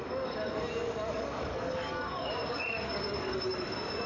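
JR DD51 diesel locomotive hauling a sleeper train slowly along a station platform: a steady engine and rolling noise, with short high squeaks now and then and a crowd talking.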